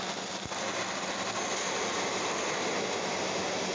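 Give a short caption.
Robotic wire-fed (MIG/MAG) arc welding on a steel pipe.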